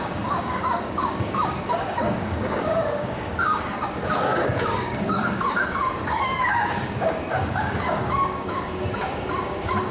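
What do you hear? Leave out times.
A litter of four-week-old puppies crying: many short, high-pitched whines and yips, overlapping and repeating, some gliding up or down in pitch.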